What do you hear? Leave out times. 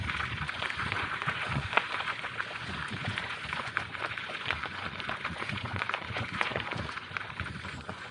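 Bicycle tyres rolling over an unpaved forest path: a steady crackling crunch.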